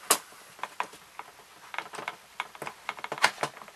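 Irregular plastic clicks and knocks from the clamshell housing of a Ryobi EID 600 RS impact drill being handled and pulled apart for disassembly. The loudest knocks come about a third of a second in and at about three and a half seconds.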